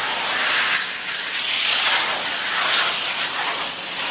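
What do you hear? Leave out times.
Water jet from a 3000 psi pressure washer spraying against plastic lawn chairs: a loud, steady hiss that swells and eases as the jet sweeps across the surfaces. The washer's engine is not heard.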